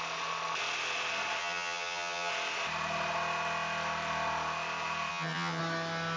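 Electric jigsaw cutting through an oak board, a steady motor whine whose pitch shifts abruptly about a half and two and a half seconds in. A little over four and a half seconds in, a random orbital sander takes over, running against the board's cut edge.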